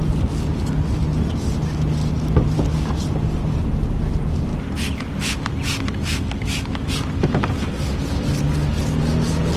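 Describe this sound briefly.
Pressure washer rinsing a car.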